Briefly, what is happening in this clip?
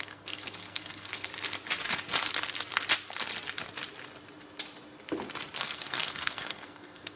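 Plastic instant-noodle packet and its seasoning sachets crinkling and rustling as they are handled and cut open with scissors, in irregular bursts.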